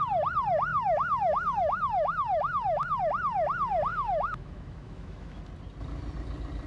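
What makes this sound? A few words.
siren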